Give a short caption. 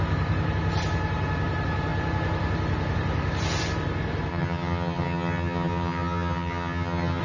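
British Rail Class 66 diesel-electric locomotive and its train of container wagons rolling past at close range.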